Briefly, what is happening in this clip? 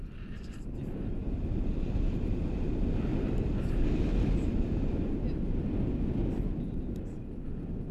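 Wind rushing over a selfie-stick action camera's microphone in flight under a paraglider: a steady, loud, low rumble from the airflow of the glide.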